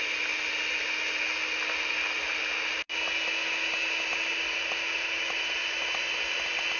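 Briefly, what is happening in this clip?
Electrolux electric hand mixer running steadily, its beaters whipping egg whites to foam in a stainless steel bowl: a steady motor whine.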